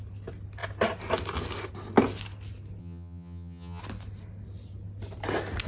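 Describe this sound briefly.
Paper and plastic packaging being handled: tissue paper, cardboard and a plastic bag rustling and crinkling as items are lifted out of a cardboard box, in short spells with pauses between them.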